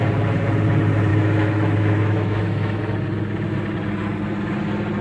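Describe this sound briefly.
Helicopter's rotor and turbine engines running steadily in flight with an underslung load, fading gradually as it flies away.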